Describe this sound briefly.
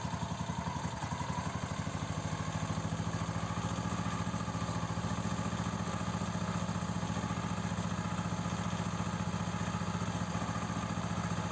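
Brand-new BRAIT 17 hp single-cylinder petrol engine being started by its pull cord for the first time.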